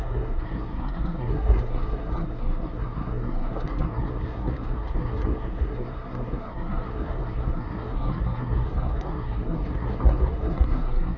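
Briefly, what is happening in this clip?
Steady road and engine noise inside a moving car's cabin, tyres rolling over the asphalt at a steady speed. A few brief knocks stand out.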